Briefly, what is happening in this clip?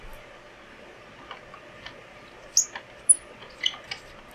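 Small case parts and hardware being handled and fitted together during hand assembly of a PC case.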